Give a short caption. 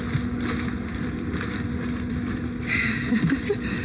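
Backpacks rustling and footsteps while walking through a sleeper train's narrow corridor, over a steady low hum.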